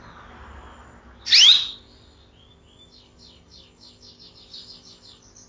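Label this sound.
canary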